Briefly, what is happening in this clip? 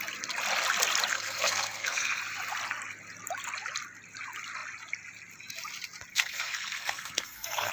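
Small waves lapping and trickling against a stony shore, a rippling wash that swells and ebbs with small splashes.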